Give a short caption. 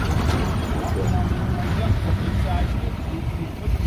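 Street traffic heard from a moving horse-drawn carriage.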